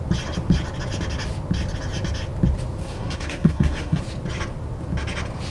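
Marker writing block letters on paper: a run of faint, short strokes as each letter is drawn.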